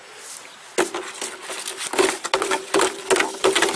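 Plastic bottles of a homemade bird-scarer rattle knocking and crinkling against each other as they are handled: a rapid, uneven run of light hollow clicks and knocks starting about a second in.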